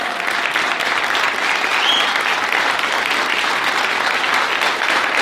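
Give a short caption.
Audience applauding, a steady patter of many hands clapping.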